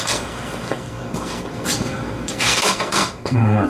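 Light metallic clicks of hand tools being handled at a lower-unit pressure-test fitting, with a louder clattering scrape of metal on metal about three seconds in.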